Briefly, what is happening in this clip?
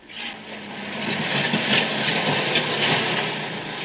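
A family laughing together in quick bursts.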